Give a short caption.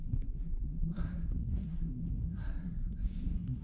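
Horror-film ambience.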